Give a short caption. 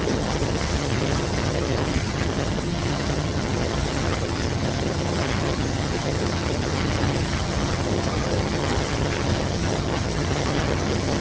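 Motor tour boat under way through waves: heavy wind buffeting the microphone over rushing, splashing sea water.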